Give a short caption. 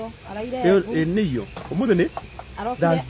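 Crickets chirring steadily in a continuous high-pitched drone, under a man talking throughout.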